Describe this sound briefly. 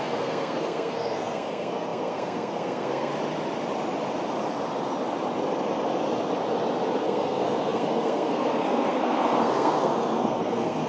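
Street traffic.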